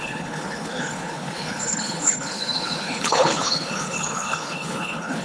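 A rainbow trout splashing once at the creek's surface about three seconds in, the loudest sound here. Behind it, birds sing high, thin notes over a steady outdoor hiss.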